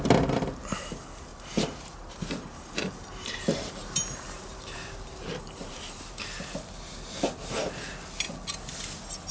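Steel knife and fork cutting a grilled T-bone steak on a wooden board: scattered light clicks and taps of the blade and fork against the bone and the board, the sharpest about three and a half seconds in.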